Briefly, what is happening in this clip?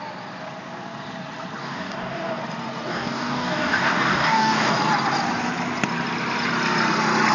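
Several go-kart engines running around the track. The sound swells as karts pass close and fades as they draw away, several times over, with the engine pitch rising and falling as the drivers work the throttle.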